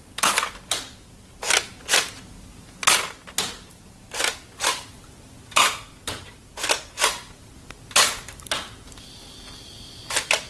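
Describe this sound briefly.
Nerf Doomlands Vagabond pump-action dart blaster being pumped and fired over and over.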